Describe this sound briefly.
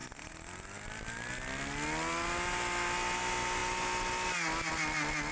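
Robin NB253 brush cutter's 25cc two-stroke engine running.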